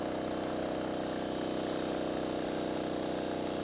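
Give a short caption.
Triumph Trials Cub's single-cylinder four-stroke engine running steadily under way on the road.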